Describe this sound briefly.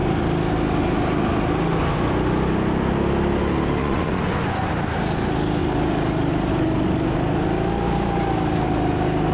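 Go-kart engine heard onboard.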